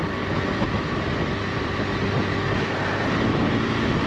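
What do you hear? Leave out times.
Motorcycle engine running steadily at cruising speed, heard from the rider's seat with wind and road noise rushing over the microphone.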